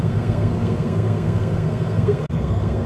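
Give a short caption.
Fu yung hai omelette frying in oil in a pan over a gas burner: a steady frying sound over a constant low hum.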